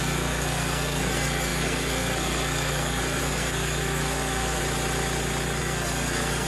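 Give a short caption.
Harbor Freight portable band sawmill's small gas engine running steadily while its band blade cuts lengthwise through a log.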